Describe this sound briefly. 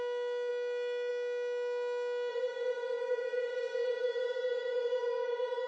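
ASC T-121 outdoor warning siren sounding its steady alert signal: one loud, unbroken tone at a fixed pitch, swelling and dipping gently in loudness.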